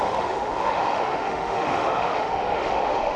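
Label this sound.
steam locomotive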